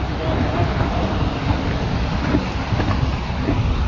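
Wind buffeting a body-worn camera microphone, heard as a steady low rumble, with faint talk in the background.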